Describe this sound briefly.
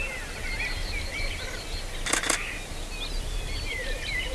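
Black grouse lekking: the males' continuous low bubbling coo.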